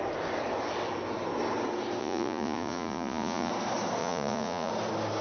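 Fuji T-7 single-turboprop trainers flying past, a steady mix of propeller and turbine noise. From about one and a half seconds in, a low propeller hum grows louder and steps down in pitch toward the end as the aircraft pass.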